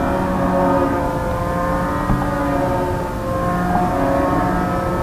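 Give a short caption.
Several radio-control combat model planes flying at once, their small motors making high, overlapping whines that slowly waver in pitch as the planes turn and pass.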